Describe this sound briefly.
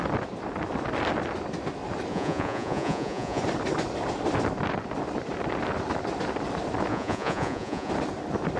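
Siemens EMU suburban local train running at speed, heard from its open doorway: a steady rumble with wheels clattering over the rail joints.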